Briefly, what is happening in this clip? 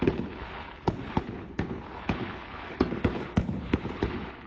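Aerial fireworks display: dense rapid popping and crackling from crackle shells.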